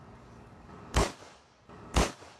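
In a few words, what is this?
firecracker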